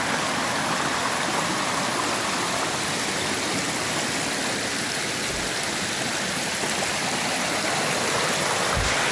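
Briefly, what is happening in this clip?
Shallow, rocky forest creek running over stones.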